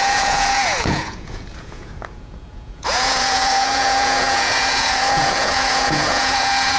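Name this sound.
drill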